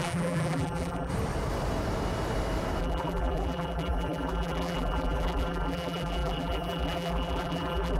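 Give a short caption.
Diesel trains passing on a main line in a run of short shots. First comes the rumble of passenger trains.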